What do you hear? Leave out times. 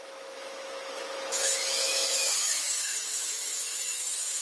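Electric arc welding on steel.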